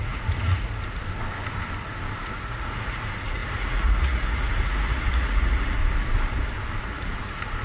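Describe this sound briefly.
Steady hiss of sliding down a groomed snow track.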